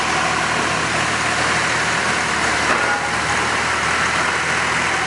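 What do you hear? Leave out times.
Steady mechanical noise of sawmill log-handling machinery.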